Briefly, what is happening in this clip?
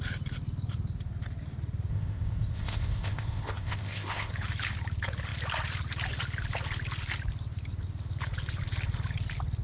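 Shallow paddy water trickling and splashing as a freshly caught fish is handled at the water's edge.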